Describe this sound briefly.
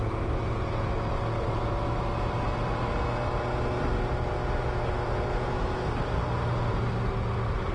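Carburetted 2000 Yamaha YZF-R1's inline-four engine running under way at steady throttle over a constant rush of noise.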